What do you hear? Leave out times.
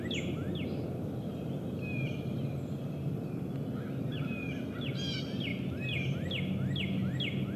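Wild songbirds singing.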